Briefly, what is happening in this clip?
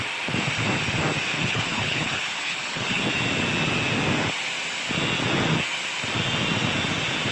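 Handheld angle grinder running and grinding steel, its disc working away the old pipe welded into an axe head's eye. A steady high whine rides over loud rasping noise, which dips briefly several times.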